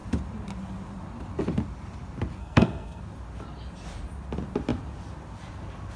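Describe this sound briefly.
Handling noise: a handful of short taps and knocks as slide sandals are set down and moved about on a cardboard box.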